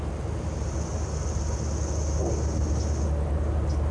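Outdoor ambience: a steady low rumble, with a faint, high, even trill lasting about two and a half seconds starting under a second in.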